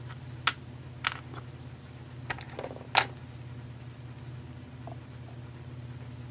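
Light clicks and taps of small bolts and a thread-locker bottle being handled on a wooden workbench, a handful of separate clicks with the sharpest nearly three seconds in, over a low steady hum.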